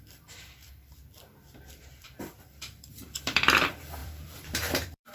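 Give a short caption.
Plastic clicks, taps and rustles from handling an electric blanket's handheld controller and its cables.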